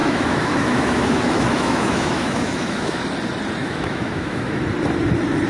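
Steady road traffic: cars driving past on a wet street, a continuous mix of engine and tyre noise.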